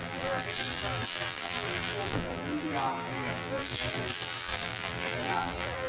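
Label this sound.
card pack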